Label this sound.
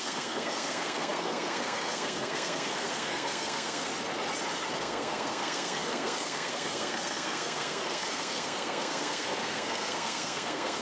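freight train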